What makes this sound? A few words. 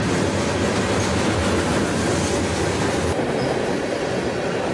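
freight train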